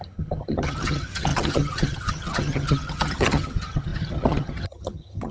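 Water sloshing and slapping against the hull of a drifting Sea-Doo fishing jet ski, with a low rumble over it. The sound cuts off abruptly about four and a half seconds in.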